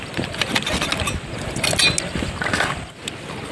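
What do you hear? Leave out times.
Scraping and handling noises as singed chicken skin is scraped clean against a curved iron blade over a metal plate. There are a few sharp metallic clinks.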